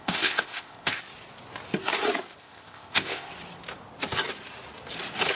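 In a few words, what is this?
shovel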